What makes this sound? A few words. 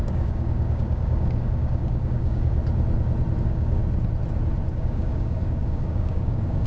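bus engine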